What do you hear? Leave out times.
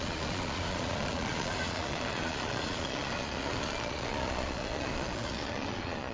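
Double-stack intermodal freight train's container well cars rolling past: a steady, loud rumble and clatter of steel wheels on the rails, with faint wheel squeal at times.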